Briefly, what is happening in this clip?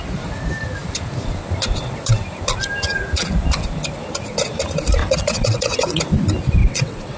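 Small hand trowel digging and scraping in soil: an irregular string of short scrapes, knocks and soft thumps.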